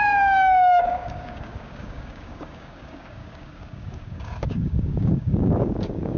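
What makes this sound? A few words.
siren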